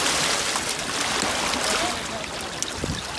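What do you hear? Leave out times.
River water washing against shoreline rocks, a steady hiss.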